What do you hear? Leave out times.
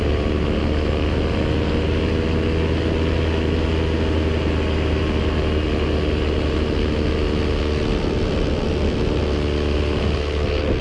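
Paramotor engine and propeller running steadily at flying throttle, with small pitch wavers.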